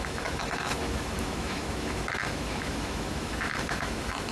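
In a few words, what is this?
crochet hook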